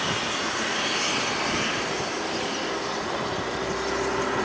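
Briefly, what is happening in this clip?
Steam locomotive hauling a goods train away under load.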